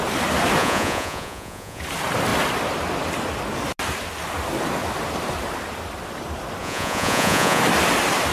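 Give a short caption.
Ocean surf.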